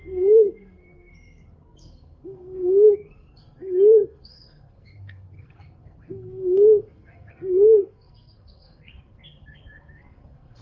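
Female fruit dove (walik) lure call: pairs of low hoots, each rising then falling, about a second apart, with the pairs repeating every three seconds or so. It is the call hunters play to draw in males. Small birds chirp faintly behind it.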